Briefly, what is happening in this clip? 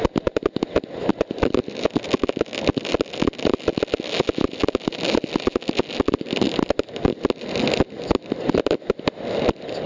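Fireworks going off at close range: a dense, unbroken run of rapid bangs and crackles as fountains, rockets and aerial shells fire together.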